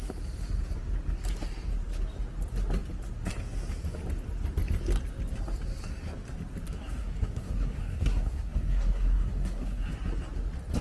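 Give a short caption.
Footsteps walking along a wooden boardwalk.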